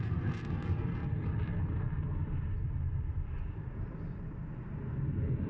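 Dassault Rafale fighter jet's twin turbofan engines giving a continuous low roar during its climb, the upper hiss thinning out a couple of seconds in and swelling again near the end.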